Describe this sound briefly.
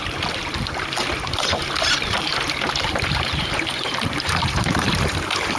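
Water splashing and trickling along a small boat's hull as it sails.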